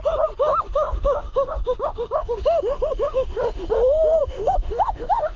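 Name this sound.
child voice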